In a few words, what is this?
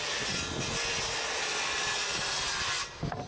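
circular saw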